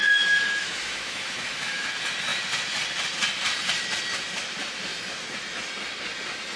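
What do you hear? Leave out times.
Freight train of flatcars loaded with trash containers rolling steadily past, its wheels clattering on the rails.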